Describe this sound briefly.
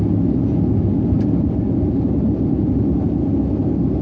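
ATR 72 turboprop engine and its six-blade propeller running steadily, a loud, even drone heard from inside the passenger cabin next to the engine.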